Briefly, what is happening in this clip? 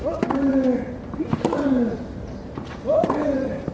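Tennis rally on a clay court.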